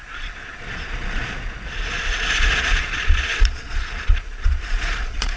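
Wind buffeting an action camera's microphone as the wearer sprints, heard as a rushing noise with deep irregular rumbles, ending in a sharp slap as a football is caught in both hands.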